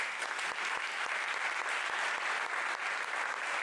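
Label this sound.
audience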